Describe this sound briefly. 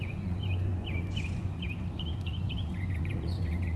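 Small birds chirping, a rapid string of short high calls one after another, over a steady low hum.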